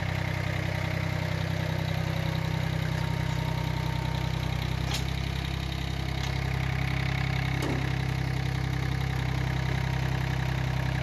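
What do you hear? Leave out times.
Yanmar F-7 compact tractor's diesel engine running steadily as the tractor is driven slowly.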